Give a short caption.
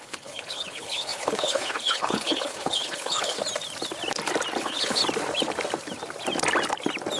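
Many ducklings peeping constantly, with short high peeps overlapping throughout, and water splashing in the tub as they are put in and paddle about.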